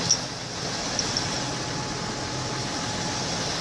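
Tractor diesel engine running steadily at idle, with a few short metallic clicks from the hitch being worked on.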